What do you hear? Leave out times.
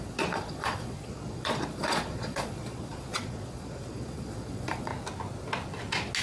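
Irregular plastic clicks and clacks as AA batteries are pressed into a toy RC car's plastic battery compartment and the car's body is handled.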